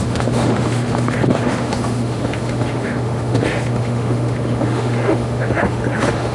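Newborn puppies squeaking and whimpering in many short, high cries, over a steady low hum.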